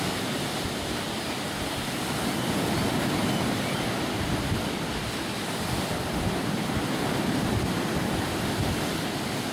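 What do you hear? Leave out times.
Lake waves washing and breaking onto the shore.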